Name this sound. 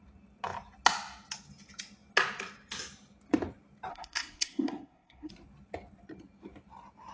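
utility knife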